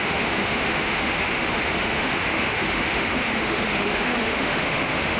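Small mountain spring cascade splashing down over rocks, a steady close rushing of falling water.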